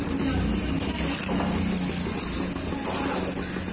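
A slotted spatula stirring a wet cabbage-and-potato curry in a pan: soft squelching through the gravy with a few light scrapes against the pan.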